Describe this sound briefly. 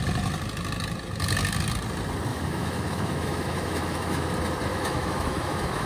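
Engines of rice-harvesting machinery running steadily.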